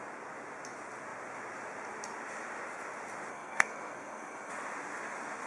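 Steady background hiss, with one sharp click a little before three and a half seconds in and a few fainter ticks.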